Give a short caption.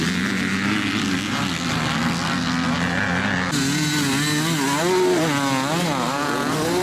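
Motocross bike engines revving hard under full throttle on a steep hill climb, the pitch rising and falling quickly as the riders work the throttle.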